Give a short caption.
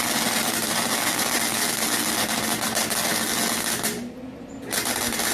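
Electric arc welding on steel: the arc crackles and sizzles in two runs.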